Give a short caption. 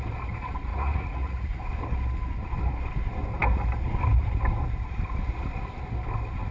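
Wind buffeting the microphone and water rushing along the hull of a Melges 24 keelboat under sail.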